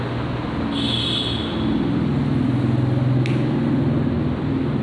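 Steady low mechanical hum filling the room, its pitch stepping slightly higher about two seconds in, with a brief high squeak about a second in and a single sharp click later.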